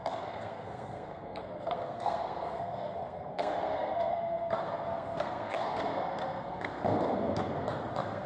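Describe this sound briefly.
Ice hockey skates scraping and carving on rink ice, with frequent sharp clacks of pucks and sticks.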